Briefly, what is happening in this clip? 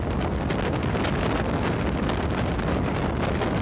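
Wind rushing over the microphone and the steady running noise of the Sevagram Express passenger train at about 90–105 km/h, heard from the side of a moving coach.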